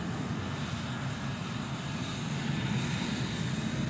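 Aircraft engine running steadily: a continuous low rumble with a hiss above it.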